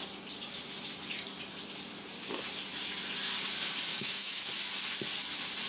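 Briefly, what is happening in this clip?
Pork chops frying in a pan.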